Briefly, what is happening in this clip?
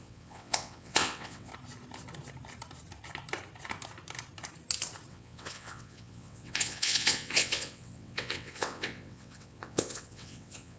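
Plastic power-strip extension board being handled and opened: irregular clicks, taps and scrapes of the plastic housing.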